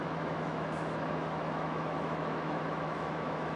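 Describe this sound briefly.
Steady mechanical hum and background noise of a train station hall.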